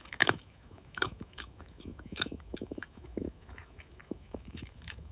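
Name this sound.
cat eating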